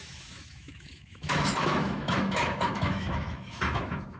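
BMX bike crashing on a steel guardrail: starting about one and a half seconds in, a burst of loud metal clanks and scrapes, about half a dozen sharp hits over two and a half seconds as the rider comes off and the bike falls to the ground.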